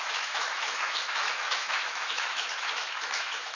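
Audience applauding in a theatre hall, a steady round of clapping that begins to fade near the end.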